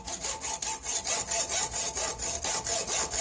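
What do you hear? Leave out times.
Hacksaw cutting a small metal tube, a ramrod pipe clamped in a bench vise, in quick back-and-forth strokes.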